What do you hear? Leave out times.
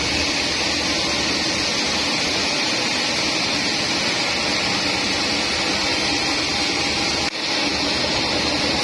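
Band sawmill ripping a teak log: the band saw blade runs steadily through the wood, a loud, even hiss over the hum of the machine.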